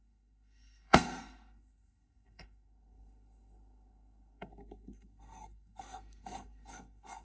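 A single sharp knock about half a second in, then a coffee distributor twisted on the filled portafilter basket: a run of short scraping rasps, about two a second, as it levels the ground coffee.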